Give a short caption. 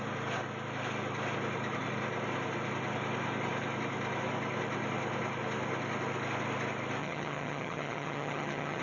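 Small 6.5 hp engine running steadily under load, driving a grass chopper as green grass stalks are fed in and cut.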